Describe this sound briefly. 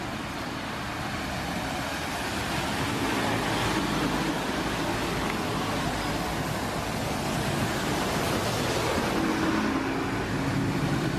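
Road traffic on a rain-wet city avenue: city buses and cars passing, with engines running and tyre noise over a steady haze of sound.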